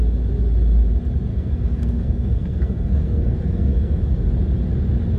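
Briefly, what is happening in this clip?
Steady jet airliner cabin noise: a constant deep rumble with rushing air and a faint steady hum.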